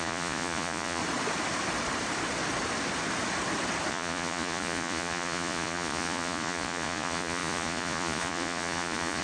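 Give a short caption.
Fast-flowing mountain creek rushing steadily beneath a footbridge, an even, unbroken rush of water.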